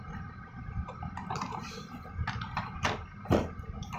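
Plastic toy car being handled and set down on a glass counter: a few sharp clicks and knocks, the loudest about three and a half seconds in.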